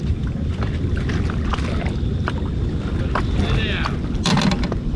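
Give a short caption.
Knocks and thumps on a bass boat's deck.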